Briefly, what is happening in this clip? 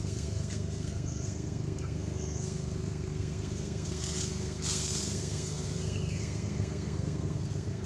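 A steady low mechanical drone, like an engine running.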